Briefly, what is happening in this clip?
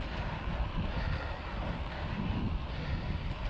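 Steady wind buffeting the camera microphone on a moving road bike, a continuous low rumble with road and tyre noise underneath.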